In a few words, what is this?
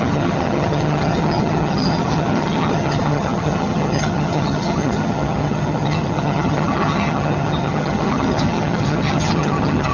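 bulldozer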